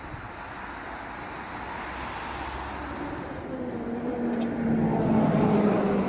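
A historic tram approaching and passing close by: rolling noise on the rails grows louder, and from about halfway in, its motor and gear whine comes up as several steady tones that sink slightly in pitch as the tram slows for the stop.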